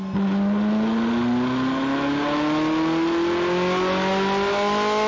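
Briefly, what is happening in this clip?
Ferrari 458 Italia's 4.5-litre V8 with an aftermarket exhaust running on a chassis dyno.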